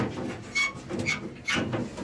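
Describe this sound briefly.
Irregular knocks, clicks and scraping from parts being handled on a wall-mounted gas combi boiler.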